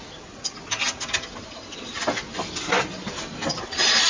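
Scattered light clicks and knocks of hand work on engine parts, with one sharp knock about three seconds in and a short rushing noise near the end.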